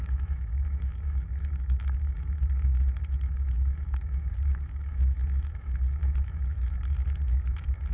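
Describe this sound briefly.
Steady low rumble of wind buffeting the microphone of a camera on a moving bicycle, mixed with faint road noise.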